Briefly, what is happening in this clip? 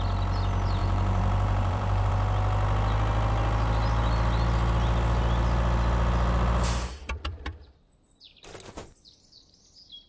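A tractor engine running steadily.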